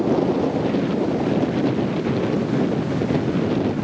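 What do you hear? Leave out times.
Wind blowing on the microphone over the steady rush of surf breaking on a shallow sandy beach.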